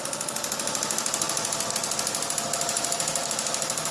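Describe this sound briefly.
Non-hole spangle film motif machine running at speed, punching sequins out of hot-melt film. It makes a rapid, even mechanical chatter over a steady hum, with no pauses.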